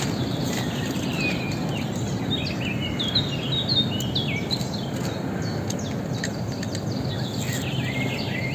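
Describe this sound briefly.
Songbirds singing quick, repeated chirping phrases in two spells, over a steady low rumble from a freight train of tank wagons moving away.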